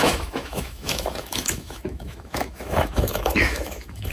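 Rustling and crinkling of material being handled, with scattered small clicks and knocks, the sharpest about three seconds in.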